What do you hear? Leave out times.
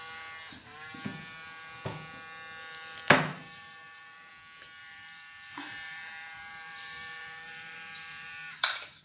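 Small DC motor on a homemade wooden-stick robot, whirring with a steady buzzing whine.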